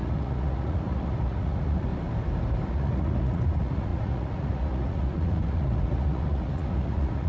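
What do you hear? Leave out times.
Steady low rumble of a car driving on pavement, tyre and engine noise heard from inside the cabin.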